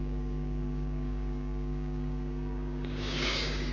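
Steady electrical mains hum in the recording, a low buzz made of several even tones. A brief soft hiss comes near the end.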